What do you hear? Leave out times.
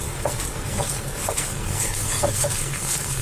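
Gloved hand squeezing and mixing a wet mixture of grated bottle gourd, paneer and gram flour in a ceramic bowl: faint, irregular squishes and clicks, about nine of them, over a steady low hum.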